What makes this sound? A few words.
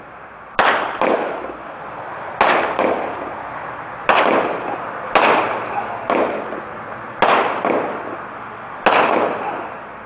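fireworks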